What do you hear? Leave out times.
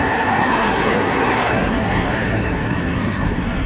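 Sprint car engine heard from inside the cockpit at racing speed. It climbs in pitch down each straightaway.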